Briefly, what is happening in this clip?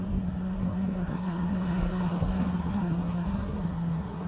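Bicycle rolling along a paved sidewalk.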